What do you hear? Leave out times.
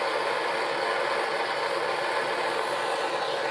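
Handheld GoSystem gas blowtorch burning with a steady hiss as it heats an aluminium joint for brazing.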